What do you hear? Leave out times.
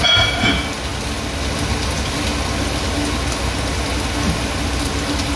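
Prawns frying in butter with garlic and onion in a frying pan: a steady sizzle after they went in, on a pan that is not quite hot enough.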